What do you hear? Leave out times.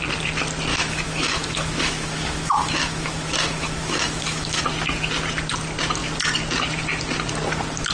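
Close-miked chewing and wet mouth clicks of someone eating cold bean-soup noodles (kongguksu). Five louder slurps of noodles come through.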